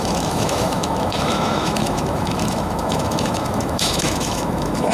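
Small clicks and scrapes of copper cable cores being pushed into a wall socket's terminals and the terminal screws turned with a flat-head screwdriver. The clicks are sparse and faint, the sharpest two close together a little past the middle.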